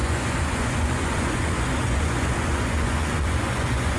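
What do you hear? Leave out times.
Gravity-feed paint spray gun hissing steadily as compressed air atomizes paint onto a car's hood, over a steady low rumble.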